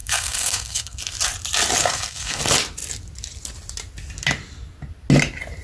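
Crinkly plastic wrapping being torn and crumpled off a Funko Soda can for about three and a half seconds. Then two sharp knocks, about four and five seconds in, the second trailed by a brief ring.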